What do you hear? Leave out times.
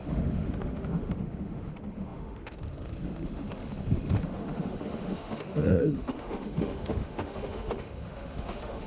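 Santa Cruz electric mountain bike ridden over a rough trail.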